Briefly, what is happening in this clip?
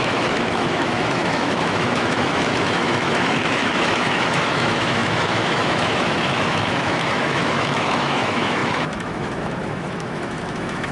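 Metal wheels of an HO-scale model freight train rolling along the track: a steady rattling hiss with scattered small clicks.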